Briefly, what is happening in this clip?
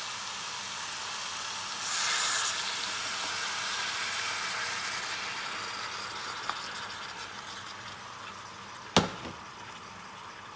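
Goat meat sizzling in a hot metal pot.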